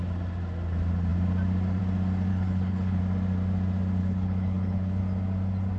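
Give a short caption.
Heavy diesel machinery engine running steadily with a deep hum.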